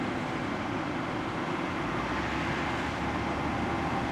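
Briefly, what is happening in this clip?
Cat C13 diesel engine of a Freightliner M2 bucket truck running steadily to drive the Altec HL125 boom's hydraulics as the boom moves.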